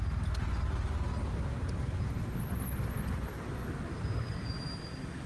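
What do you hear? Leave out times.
Steady low outdoor rumble that swells and eases in loudness, of the kind left by distant road traffic or wind on the microphone.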